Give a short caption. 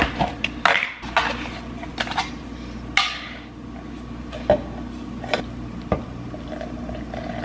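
A metal spoon clicks and taps against a tin and a plastic tumbler while scooping powdered matcha latte mix.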